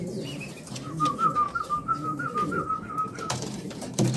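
Pouter pigeons cooing low, with a thin, slightly wavering whistle held at one pitch from about a second in. The whistle breaks off after a couple of seconds and starts again near the end, with a sharp knock or two in the gap.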